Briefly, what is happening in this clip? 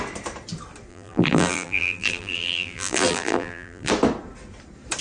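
Mahjong tiles clacking as players discard them onto the felt top of an automatic mahjong table.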